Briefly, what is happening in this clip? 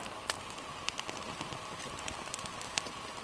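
Small wood fire crackling as flames from a burning splint catch in the slots of a Swedish fire torch (an upright log split into sections): irregular sharp pops and snaps over a steady hiss.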